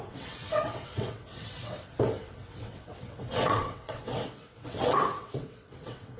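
Wooden rolling pin rolled back and forth over a pasta sheet on a chitarra, pressing the dough through the wires to cut tonnarelli. Wood rubs and presses in a run of separate strokes, the loudest two near the middle.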